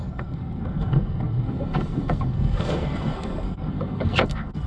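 Boat's outboard motor idling, with wind on the microphone and water against the hull. A sharp knock comes about four and a half seconds in.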